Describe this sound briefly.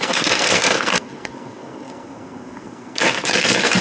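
Plastic food packaging crinkling and rustling as it is handled, in three bursts: a long one early.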